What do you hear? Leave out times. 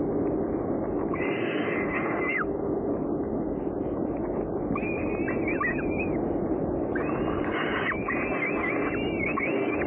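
Downy falcon chicks giving harsh, screechy food-begging calls in repeated clusters of short bursts while being fed, over a steady low hum.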